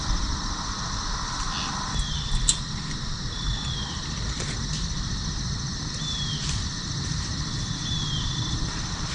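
Evening woodland ambience: a steady high chorus of crickets, with a thin high call repeated about every second and a half, each a short level note ending in a downward flick. A few light clicks come through, the loudest about two and a half seconds in.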